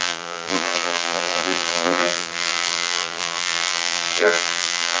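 Plastic packaging bags crinkling and rustling on and off as parts are handled and unwrapped.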